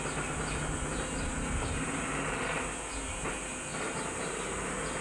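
Electric hair clippers running steadily during a haircut.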